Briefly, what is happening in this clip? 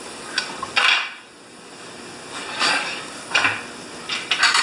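Metal parts clinking and knocking as a chainsaw handlebar and its stainless steel screws are handled and fitted to the saw body.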